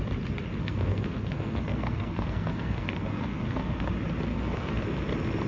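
On30 model steam locomotive running along the track pulling log cars: a low rumble from its motor and wheels with a patter of small irregular clicks as the wheels roll over the rails, growing a little louder about half a second in.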